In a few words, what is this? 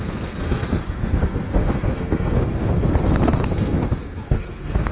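car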